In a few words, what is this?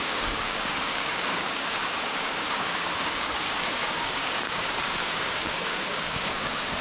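stream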